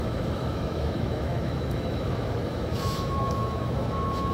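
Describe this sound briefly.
Tractor-trailer reversing slowly, its diesel engine running low and steady.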